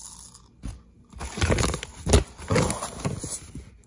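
Measuring cup scooping dry rice out of a plastic rice bag: the bag crinkles and the grains rustle and crunch as they shift, with a sharp knock a little past two seconds in.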